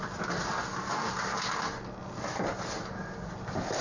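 Newspaper flyers rustling and crinkling in short, irregular bursts as they are handled and pushed into a narrow gap in the wall.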